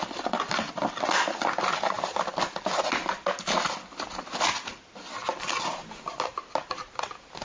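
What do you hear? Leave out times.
Foil Pokémon booster-pack wrappers crinkling and tearing open, in two spells.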